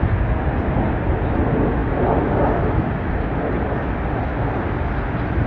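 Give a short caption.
Steady city traffic noise with a low rumble, swelling now and then as vehicles pass.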